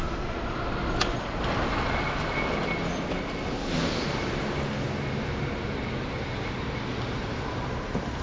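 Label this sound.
street traffic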